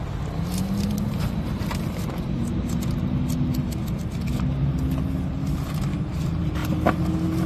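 A car engine running steadily, its pitch slowly creeping up, with a few light clicks over it and a sharper click about six and a half seconds in.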